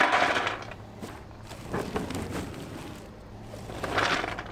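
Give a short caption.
Handfuls of shelled walnut pieces scooped out of a plastic-bag-lined box and dropped onto a baking tray: crunchy rustling of nuts and plastic bag in a few bursts.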